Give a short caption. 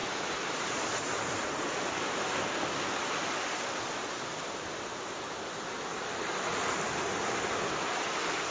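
Small ocean waves breaking and washing up a sandy beach.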